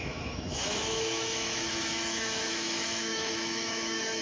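CNC flatbed cutting plotter running on corrugated cardboard. Under a second in, a loud steady hiss starts under a low hum, while motor whines switch on and off in quick steps as the cutting head moves.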